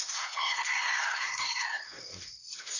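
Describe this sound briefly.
Kitchen knife peeling a cassava root.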